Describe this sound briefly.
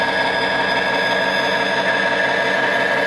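Model Class 57 diesel locomotive's ESU LokSound decoder playing its engine sound through an EM1 speaker: the sampled EMD 645 diesel running steadily with a fast low beat.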